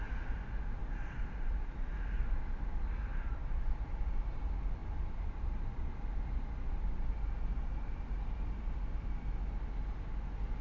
Berlin Bürknerstr., backyard window - winter morning in a Berlin backyard
(Raspberry PI, ZeroCodec, Primo EM172)